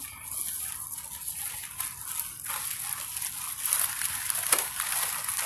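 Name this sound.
leaves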